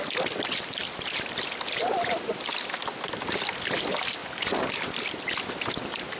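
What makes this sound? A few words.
water splashing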